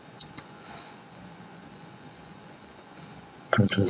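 Two quick computer mouse clicks, about a fifth of a second apart, against near silence.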